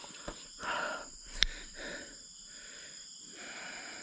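A person breathing close to the microphone, a few soft breaths, with faint rustling and one sharp click about one and a half seconds in.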